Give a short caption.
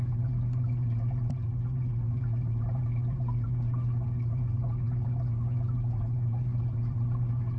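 Fish-tank filter and circulating water heard underwater: a steady low hum with a constant watery rush.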